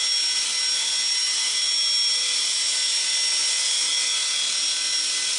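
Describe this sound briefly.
Radio-controlled model helicopter running at steady speed: a constant high-pitched whine from its motor and spinning rotor.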